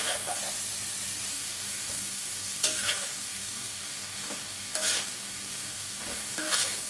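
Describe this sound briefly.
Long beans, egg, onion and red bell pepper sizzling in oil in a granite-coated pan, a steady hiss.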